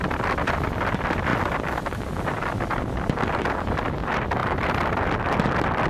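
Fireworks barrage: many shells bursting in quick succession, their bangs and crackle running together into a steady din, with wind buffeting the microphone.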